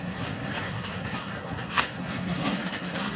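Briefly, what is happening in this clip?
Concrete mixer running.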